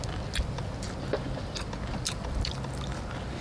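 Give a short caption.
People chewing and smacking their lips while eating chicken wings, rice and lettuce with their fingers: irregular short, sharp mouth clicks and smacks over a low steady hum.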